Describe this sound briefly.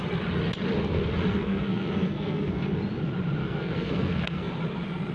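Gas heating torch burning with a steady rushing hiss, heating a motorcycle's steel exhaust bend pipe so it can be bent outward.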